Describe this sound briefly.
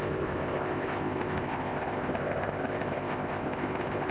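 Royal Navy Merlin HM1 helicopters running at close range: one turning its rotors on the ground while another lifts off and hovers. The engine and rotor noise is steady and loud, with several held tones under it.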